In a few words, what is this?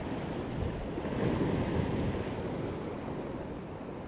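ocean waves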